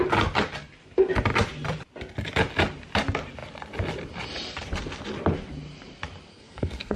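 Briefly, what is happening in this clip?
Kitchen knife chopping Oreo sandwich cookies on a cutting board.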